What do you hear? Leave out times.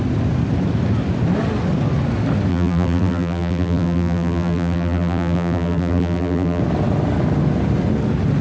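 Many motorcycle engines running together, with wind buffeting the microphone.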